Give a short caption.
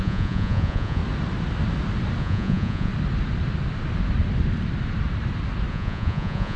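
Wind buffeting the microphone: a steady low rumble with a hiss above it.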